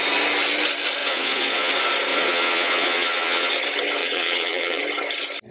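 Single-serve cup blender running steadily, its blades grinding chunks of raw ginger and aloe vera gel with no water added. The motor cuts off shortly before the end.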